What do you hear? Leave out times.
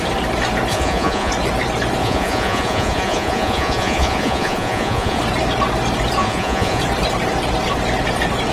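Fish aquarium water trickling and dripping steadily, with small drips scattered through it, over a low steady hum.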